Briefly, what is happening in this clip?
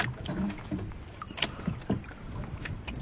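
Wind buffeting the microphone over water lapping and slapping against a small outrigger canoe's hull and bamboo floats, with scattered small splashes and a couple of sharper slaps.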